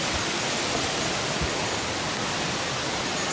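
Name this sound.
river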